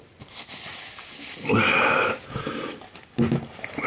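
A man breathing hard while his mouth burns from ghost pepper heat: one loud breath about one and a half seconds in, and another starting near the end.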